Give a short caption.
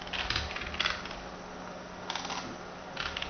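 Computer keyboard typing in short bursts of key clicks with pauses between.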